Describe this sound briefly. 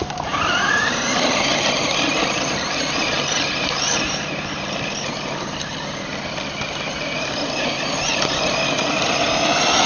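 Electric motor and drivetrain of a 1/10 HBX Bonzer 4WD RC monster truck (7.2 V) whining, its pitch rising and falling as it speeds up and slows down.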